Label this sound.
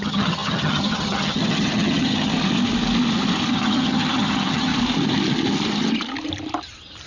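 water faucet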